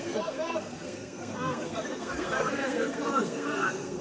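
Several voices talking over one another: chatter among players and spectators at a cricket ground.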